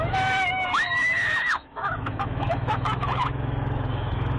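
A high-pitched scream that rises and then holds for about a second and a half, over the steady low hum of a golf cart in motion. The cart's hum carries on after the scream stops, with a few short shouts.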